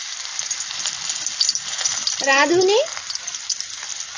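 Chopped onion frying in hot oil in a wide metal kadai: a steady sizzle with fine crackling.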